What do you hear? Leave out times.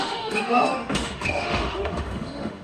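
People's voices talking and calling out in a gymnasium, with scattered sharp hits and thuds from badminton play on the courts.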